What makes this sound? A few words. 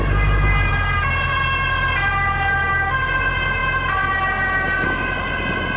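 police siren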